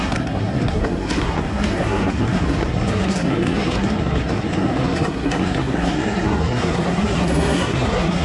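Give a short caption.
Steam-hauled passenger train passing close by: GWR Castle Class 4-6-0 no. 4079 Pendennis Castle with a rake of coaches.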